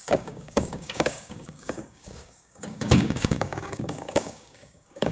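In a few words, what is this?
floor planks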